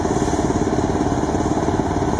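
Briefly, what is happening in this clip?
A heavy engine, as of a truck crane's diesel, running steadily at an even speed.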